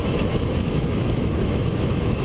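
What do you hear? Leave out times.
Chevrolet Cobalt SS's turbocharged 2.0 L LNF Ecotec four-cylinder driving at speed, heard from the front bumper's fog-light opening: intake and turbo noise under a steady, dense low rumble of wind and road.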